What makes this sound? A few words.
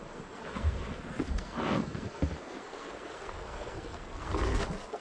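kayak paddle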